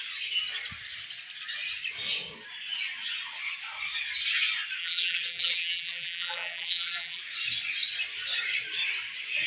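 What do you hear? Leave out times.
A colony of budgerigars chattering, many chirps and warbles overlapping without a break.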